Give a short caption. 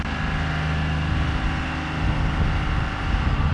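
Diesel engine of a mobile boat travel lift running steadily.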